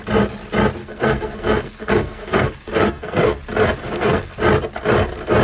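A steady rhythmic rasping, about two and a half scraped strokes a second, keeping an even beat.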